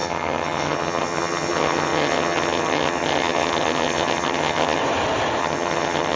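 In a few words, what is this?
freight train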